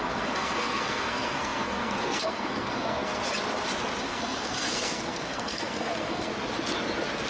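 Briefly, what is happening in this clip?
A kitchen knife knocking against a wooden cutting board at irregular intervals as pork offal and sundae are chopped, over steady street traffic noise.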